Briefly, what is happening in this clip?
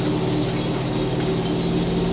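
Kioti compact tractor's diesel engine running steadily as it drags a chain harrow over loose soil, with a continuous metallic rattle from the harrow's chains.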